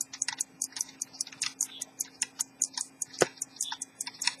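An antique pocket watch movement ticking, its escapement beating in a rapid, even rhythm of about five to six ticks a second, with one louder click about three and a half seconds in. A faint steady hum lies underneath.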